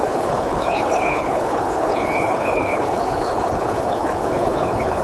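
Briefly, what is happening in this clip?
Eurasian teal calling.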